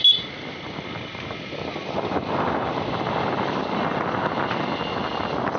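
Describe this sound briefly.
Motorcycle riding along a street.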